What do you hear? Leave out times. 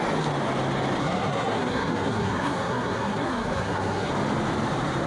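Steady motor-vehicle noise, with a low hum that shifts slowly in pitch.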